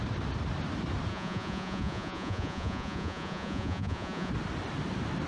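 Wind buffeting the microphone, over the steady wash of surf breaking on the beach.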